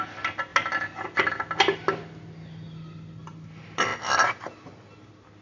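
Light metallic clinks and taps as a connecting rod bearing cap and its bolts are handled and seated on the crankshaft, most of them in the first two seconds, with a brief louder sound about four seconds in.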